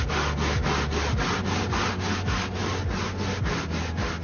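A hand scrubbing brush scrubbed back and forth across a boat's deck, a rasping stroke about four times a second.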